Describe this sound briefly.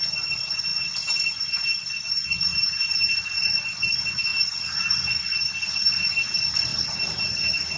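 Insects droning in a steady, high, even whine that holds without a break.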